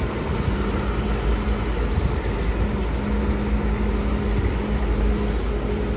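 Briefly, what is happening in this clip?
Komatsu PC200 excavator's diesel engine running under hydraulic load as it digs, a steady low rumble whose pitch lifts and settles with the work.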